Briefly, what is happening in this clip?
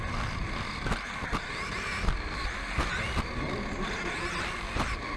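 Onboard sound of an electric RC off-road buggy racing: the motor and gear whine rises and falls in pitch with the throttle over constant rolling noise, with sharp knocks from the chassis landing and hitting bumps.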